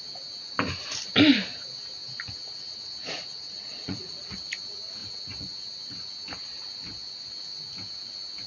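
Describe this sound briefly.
Crickets chirring in a steady, even high-pitched trill.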